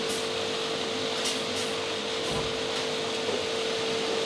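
Automatic multi-nozzle liquid bottle-filling machine running: a steady hum with a constant tone, broken by about five short, high hisses from its pneumatic cylinders.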